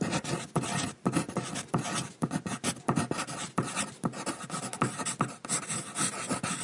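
A pen scratching across paper as it writes, in short irregular strokes with sharp ticks, stopping just before the end.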